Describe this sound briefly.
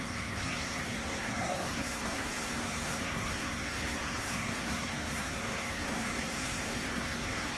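Platinum induction melting furnace running through a melt: a steady hiss with a constant low hum.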